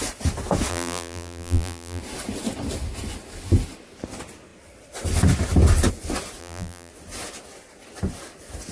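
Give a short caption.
Two kittens play-fighting on a foam mat: irregular soft thumps, scuffles and rustling of paws and bodies.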